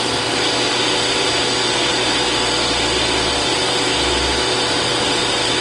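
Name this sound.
TIG welder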